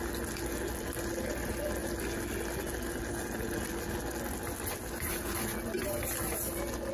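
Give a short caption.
Instant noodles simmering in a stainless steel saucepan while wooden chopsticks stir them, with scattered clicks and knocks of the chopsticks against the pot.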